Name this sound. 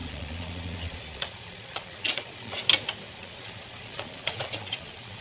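engine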